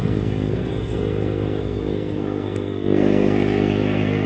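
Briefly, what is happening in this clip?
A motor vehicle's engine going by.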